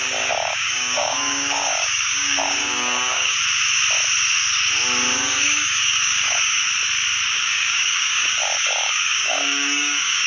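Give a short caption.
A pond full of frogs calling in a breeding chorus. Short, pulsing croaks stand out over a dense, steady trilling chorus.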